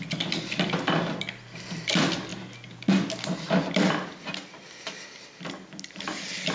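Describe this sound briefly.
Hand rivet gun squeezed repeatedly to set a pop rivet in a metal window regulator rail: irregular clicks and metallic clacks as the handles work and the jaws pull the mandrel, with a few sharper snaps.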